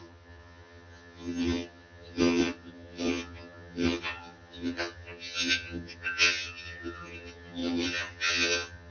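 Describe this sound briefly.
Crisp fried papads, puffed sabudana papad and aloo papad, crunching as they are bitten and chewed, in irregular sharp crunches with quieter chewing between them.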